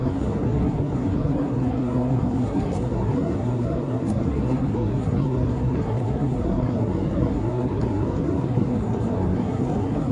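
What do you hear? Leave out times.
Airliner cabin noise in flight: the steady low rumble and hiss of the engines and the airflow over the fuselage.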